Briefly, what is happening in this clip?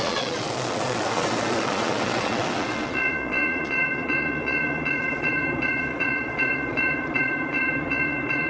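Metra commuter train of stainless-steel bilevel cars passing at speed.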